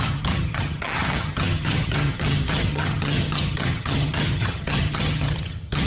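A dancer's footwork: shoes striking a wooden stage floor in a quick, uneven rhythm of about four to five strikes a second, stopping suddenly near the end.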